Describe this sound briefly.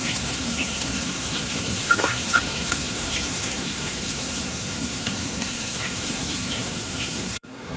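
Young chickens calling as they forage: scattered short, high falling chirps, faint overall, over a faint steady low hum.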